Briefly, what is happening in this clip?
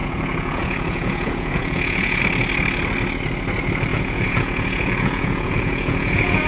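A diesel locomotive hauling a passenger train runs steadily, its engine humming under wheel and rail noise that slowly grows louder.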